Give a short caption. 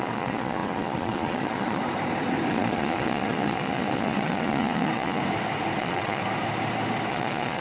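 Idling engines of parked emergency vehicles, such as a fire truck and ambulances: a steady engine hum with a constant high tone over it, unchanging throughout.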